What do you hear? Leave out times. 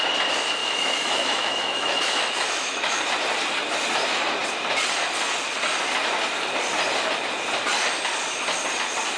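New York City Subway R160A cars rolling slowly past on elevated track: a steady rumble of steel wheels on rail with clicks at the rail joints.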